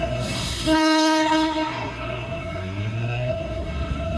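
Commuter train horn sounding one blast of about a second and a half, about a second in. A steady high whine runs underneath.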